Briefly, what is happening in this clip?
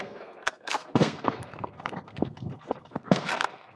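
Templeton Arms T1000 12-gauge shotgun fired repeatedly at close range. The shots come in quick runs of several, with short breaks between the runs.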